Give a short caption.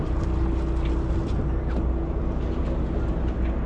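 Steady low engine drone of a sportfishing boat, with a few sharp clicks and knocks scattered through it.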